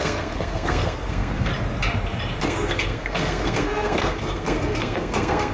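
Dump truck's diesel engine running with a low steady drone, under frequent irregular rattles and clunks, as of a loaded or empty truck body and cab jolting over rough ground.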